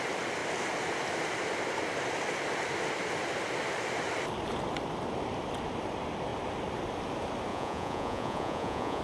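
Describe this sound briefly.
River rapids rushing over rocks in a steady wash of whitewater.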